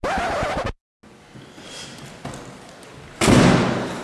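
A brief sound falling in pitch about a quarter second in. After a short silence and faint room noise, a door bangs loudly near the end and the sound dies away.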